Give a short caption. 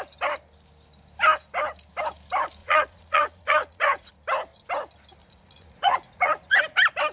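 Beagles giving tongue on a rabbit's scent.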